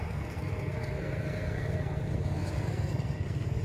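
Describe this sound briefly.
Steady low rumble of outdoor background noise, with faint voices far off.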